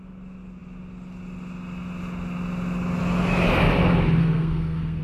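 A vehicle passes by: a steady engine hum under a rushing noise that swells to a loud peak about four seconds in and then fades away, the hum dropping slightly in pitch as it goes past.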